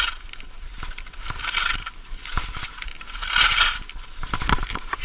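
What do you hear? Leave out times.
Skis running down a snowy slope.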